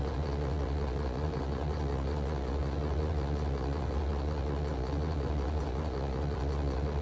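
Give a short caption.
Mack Granite truck's diesel engine running steadily, a low drone that holds an even pitch and level throughout.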